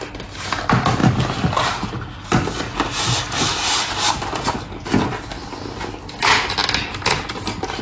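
Cardboard Nespresso capsule sleeve being worked open along its perforated edge inside a pod dispenser: irregular scraping, rubbing and tearing of card with scattered small clicks, and one sharp knock about two-thirds of the way through.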